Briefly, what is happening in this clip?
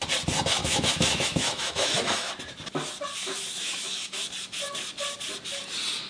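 A small bristle brush and a cloth scrubbing dust and grime off wooden clock gears and parts, in quick, scratchy back-and-forth strokes.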